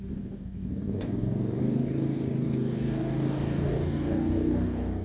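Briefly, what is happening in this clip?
Can-Am Renegade XMR 1000R ATV's V-twin engine accelerating as the quad rides up close.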